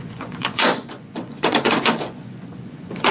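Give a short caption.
Irregularly spaced sharp clicks and snaps of a plastic snap-in decorative window insert and its frame on a garage door section, as it is worked out of and back into place by hand.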